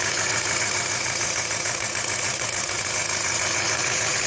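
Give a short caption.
Small-capacity 250 cc four-cylinder motorcycle engine fitted in a handmade mini bike, running steadily at a fast idle.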